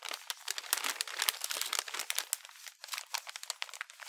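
Wrapping paper crinkling and crackling in a dense run of crisp rustles as it is folded and taped around a small present.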